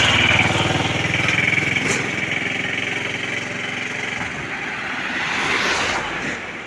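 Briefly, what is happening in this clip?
Road traffic.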